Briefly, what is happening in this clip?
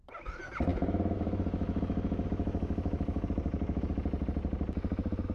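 BMW G650GS single-cylinder engine starting.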